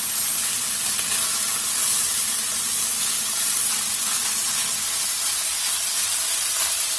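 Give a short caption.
Thin-sliced beef sizzling steadily in oil in a hot stainless wok, seared undisturbed on one side.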